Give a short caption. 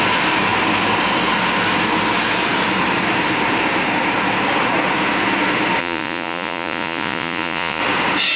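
Electric stone-cutting bridge saw with a water-cooled circular blade running steadily.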